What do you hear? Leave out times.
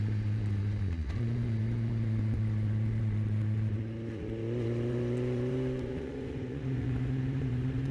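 2009 Honda CBF1000's inline-four engine running steadily under way, with wind noise over the helmet-mounted camera.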